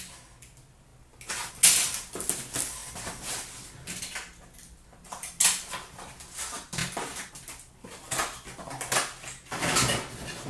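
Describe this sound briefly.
Hands opening a box of Upper Deck Artifacts hockey cards and handling them: irregular rustling and crackling of packaging and pack wrappers, with cards sliding and a few sharp clicks and knocks.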